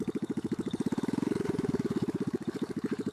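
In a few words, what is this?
motorcycle engine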